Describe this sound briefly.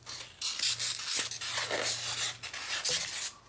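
Packaging rustling and scraping as an item is pulled from a cardboard box and unwrapped. It comes in uneven spells with a couple of sharper crinkles.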